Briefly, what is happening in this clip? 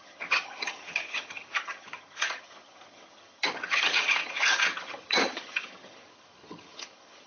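Metal parts clinking and knocking as a steel idler pulley wrapped in a rag is handled and set into a bench vise with aluminium jaw covers.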